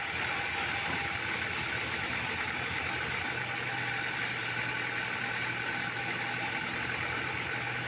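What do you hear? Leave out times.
Vertical band sawmill running, its blade ripping lengthwise through a trembesi (rain tree) hardwood beam: a loud, steady mechanical noise with a faint hum.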